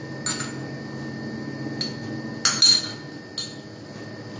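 A metal spoon scraping and clinking against a small ceramic sauce jug while scooping out thick tahini. A few light clinks, with the sharpest, loudest one about two and a half seconds in.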